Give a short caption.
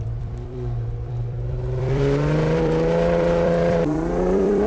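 Ford F-150 Raptor's twin-turbo V6 engine revving hard during off-road driving, its pitch repeatedly rising and falling.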